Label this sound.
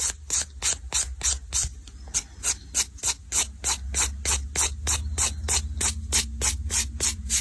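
nail file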